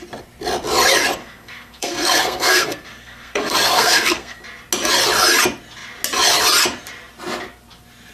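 Flat hand file rasping across the metal body of a Skinner Junior three-jaw lathe chuck, five strokes about a second and a half apart, dressing down dings and raised spots. The file is dragged back over the work instead of lifted on the return stroke.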